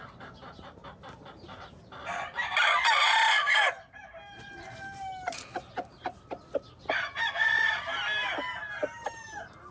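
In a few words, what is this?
rooster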